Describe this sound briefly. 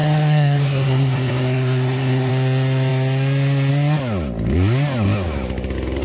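Chainsaw cutting through an ash log, its engine note wavering under load.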